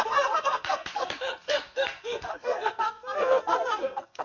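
A group of young men laughing hard together in choppy bursts, dying down briefly near the end.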